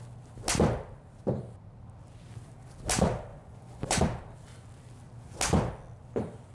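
Golf shots with a TaylorMade P790 iron on a ladies-flex graphite shaft: a series of sharp cracks of clubhead on ball, with the loudest three about two and a half seconds apart and softer knocks between them.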